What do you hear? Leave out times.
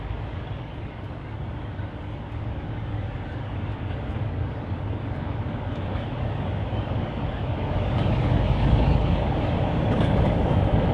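Class 47 diesel locomotive with its Sulzer twelve-cylinder engine working as it hauls a passenger train towards the listener, growing steadily louder. As the coaches pass close by, their wheels click over the rail joints.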